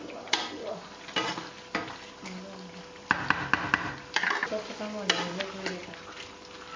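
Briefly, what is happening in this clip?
Beef karahi frying and sizzling in its ghee while a cooking spoon stirs whole dried red chillies through the gravy, scraping and knocking against the karahi in irregular strokes.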